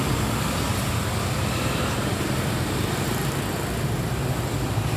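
Steady street traffic noise, a continuous low hum of passing engines.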